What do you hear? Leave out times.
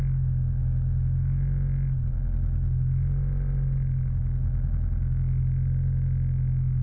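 A vehicle engine running at a steady speed, a continuous low drone.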